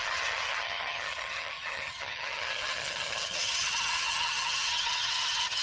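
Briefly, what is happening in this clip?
A Ducati RC toy motorcycle's small electric motor whining, its tyres rolling on concrete, the pitch wandering up and down as it speeds up and slows.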